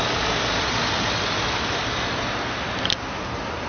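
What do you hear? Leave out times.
Ford 7.3 L 'Godzilla' gasoline V8 idling steadily.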